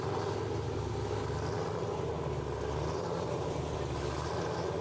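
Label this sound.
car engine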